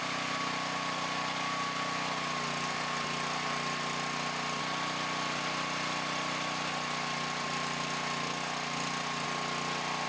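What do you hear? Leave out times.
Portable generator's engine running steadily on jet fuel (kerosene), its tone shifting in steps a few times.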